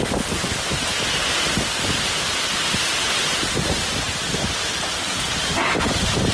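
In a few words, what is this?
wind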